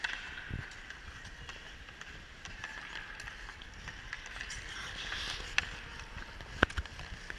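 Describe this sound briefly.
Ice skate blades gliding and scraping on the rink, with several sharp clacks of hockey sticks hitting the puck.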